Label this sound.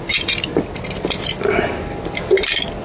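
belt buckle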